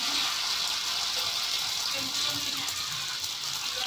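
Vegetable fritter batter frying in hot oil in a wok, a steady sizzle as spoonfuls of batter are added, with one sharp tap near the end and a faint voice in the background.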